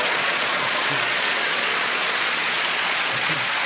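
A large audience clapping and laughing: steady, loud applause with a few voices rising out of it.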